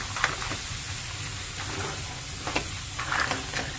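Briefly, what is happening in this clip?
Mud crabs frying in black pepper sauce in a metal wok, sizzling steadily, while a ladle and wooden spatula stir them, scraping and clattering irregularly against the crab shells and the pan.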